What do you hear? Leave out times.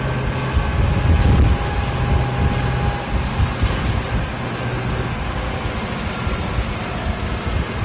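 Isuzu Cubic KC-LV380N bus's V8 engine with the exhaust brake engaged on a continuing downhill, a loud steady low drone heard from inside the cabin.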